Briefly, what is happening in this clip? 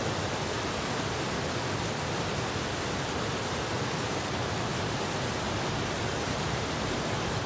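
Creek rapids: white water rushing steadily over and between boulders in an even, unbroken rush.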